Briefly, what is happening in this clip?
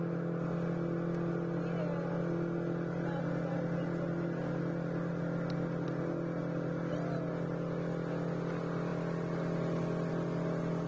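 A 50 hp outboard motor running at a steady cruising speed with a constant hum that does not rise or fall, over the rush of water and wind as the boat moves fast.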